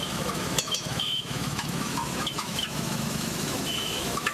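Street-food stall background: a steady low engine-like rumble with faint voices, broken by a couple of sharp metallic clicks, one about a second in and one near the end.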